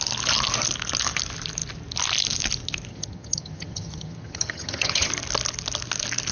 Guck, Slime, slippery Jelly slowly kneading squeezing with Hands, some Bubbles
Slime, Guck, Jelly